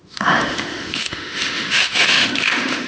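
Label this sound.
plastic packaging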